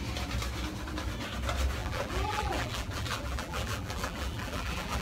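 Wolf Whiskers 25mm fan-knot shaving brush scrubbing brushless shaving-cream lather over a shaved scalp: repeated quick strokes of bristles rubbing against skin.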